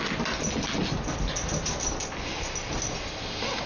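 Repeated sniffing and breathing into a cotton T-shirt held over the nose and mouth, in short, uneven snuffles that thin out in the second half.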